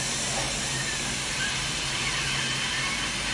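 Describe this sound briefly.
Steady hiss of robotic paint-spray atomizers and paint-booth air in a car body paint shop, over a low steady hum.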